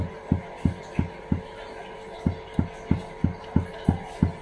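A soft, low thump repeating about three times a second over a faint steady hum, pausing for under a second about halfway through.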